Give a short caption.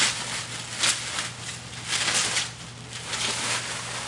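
Plastic bubble wrap crinkling and crackling as it is cut open with a utility knife and pulled off a rolled shutter curtain, in irregular bursts with a few sharp clicks.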